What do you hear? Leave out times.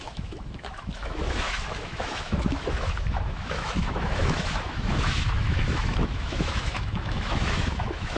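Footsteps wading through shallow swamp water and mud, a splash with each stride.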